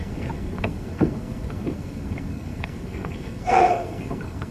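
Small waves lapping against a plastic sit-on-top kayak's hull, with scattered light knocks and clicks and one short, louder sound nearly four seconds in.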